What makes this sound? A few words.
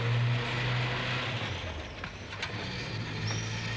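car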